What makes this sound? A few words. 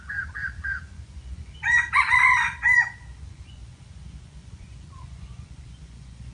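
rooster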